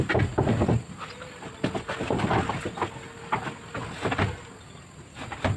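Meranti wood planks knocking and thudding irregularly as they are lifted, shifted and laid on a wooden rack.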